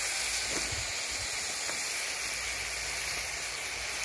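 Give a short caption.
Cubes of fatty meat sizzling steadily in a large steel pan over a wood fire, an even frying hiss with occasional faint pops.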